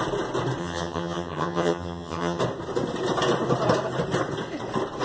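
A wheeled cart rolling fast over a rough concrete floor, its wheels and frame rattling and clattering without a break: a bumpy ride.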